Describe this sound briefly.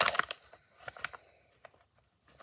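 Toy packaging being torn open and crinkled by hand.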